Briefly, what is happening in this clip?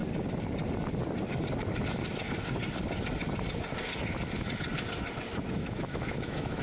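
Passenger train running along the track, heard from the coach doorway: a steady, loud rumble and rattle of wheels on rail.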